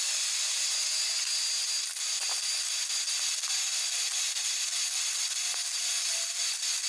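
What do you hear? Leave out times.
Stick (arc) welding: the electrode arc crackles and sizzles steadily.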